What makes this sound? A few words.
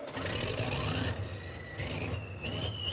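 tractor engine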